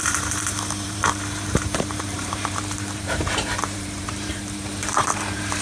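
Homemade wax candle with a string wick burning, giving faint, scattered crackles and ticks over a steady low hum.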